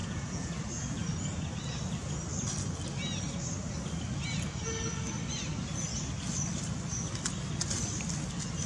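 Outdoor ambience: a steady low rumble with scattered short, high chirps, a few repeated in quick sets about a third and half way through.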